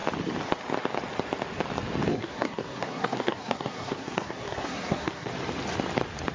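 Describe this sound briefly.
Heavy rain falling on forest leaves and ground: a dense, steady hiss full of close drop hits, with a few brief low thuds.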